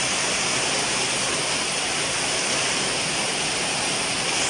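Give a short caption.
Heavy rain falling, a steady even hiss.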